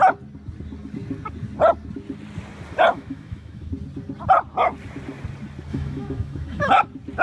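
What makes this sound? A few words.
dog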